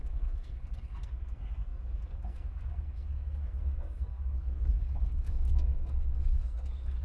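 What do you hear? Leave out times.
Volkswagen Kombi van driving.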